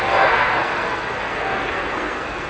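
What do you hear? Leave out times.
Boeing 777-300's twin jet engines at takeoff thrust just after liftoff, the engine noise fading steadily as the airliner climbs away.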